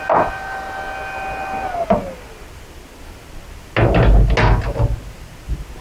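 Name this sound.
lathe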